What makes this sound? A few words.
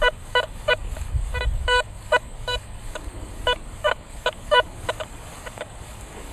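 metal detector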